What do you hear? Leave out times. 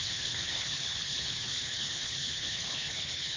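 Steady, unbroken high-pitched drone of insects.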